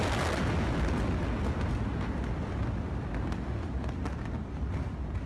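The rumble of a massive chemical warehouse explosion: the blast arrives just before, then a loud low roar fades slowly, with a few scattered sharp cracks.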